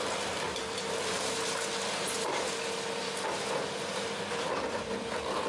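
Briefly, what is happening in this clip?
Hydraulic concrete crusher on a demolition excavator biting into reinforced concrete: continuous crunching and cracking with rubble falling, over the steady whine of the machine.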